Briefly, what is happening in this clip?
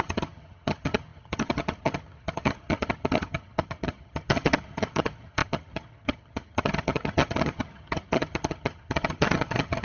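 Aerial fireworks display.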